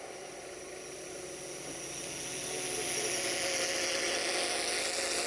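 Diesel train approaching: a steady engine drone with a rising rush of wheel and rail noise that grows louder from about two seconds in.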